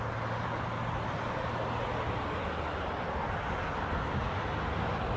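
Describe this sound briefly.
Airbus A300-600ST Beluga's two turbofan engines droning on final approach, with gear down, growing steadily louder as the aircraft nears.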